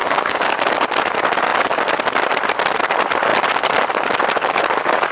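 Loud, steady rushing noise of a small motorboat running at speed: wind buffeting the microphone over the hiss of water along the hull, with no distinct engine note.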